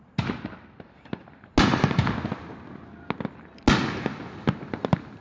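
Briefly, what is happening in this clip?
Aerial fireworks shells bursting, sharp bangs at irregular intervals.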